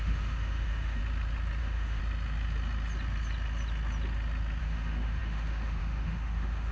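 Small boat outboard motor idling steadily.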